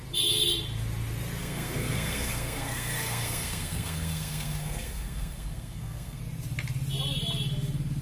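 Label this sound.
rumble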